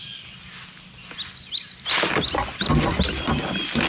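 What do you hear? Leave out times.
Birds singing in the background.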